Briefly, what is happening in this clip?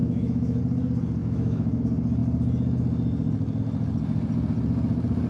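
Ford 4x4 pickup's engine and exhaust running while the truck cruises, heard from inside the cab as a low, steady drone.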